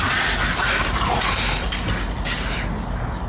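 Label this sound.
dog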